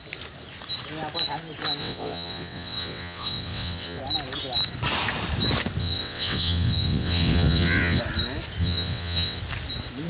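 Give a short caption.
Indistinct voices in the background, with a high-pitched chirp repeating rapidly and steadily throughout.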